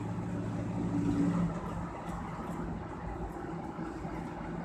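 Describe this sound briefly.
1978 Chevrolet K-10 pickup's engine running steadily under road noise, heard from inside the cab.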